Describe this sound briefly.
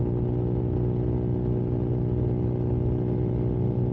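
Honda Click 125i scooter's single-cylinder engine and CVT pulling hard at full throttle.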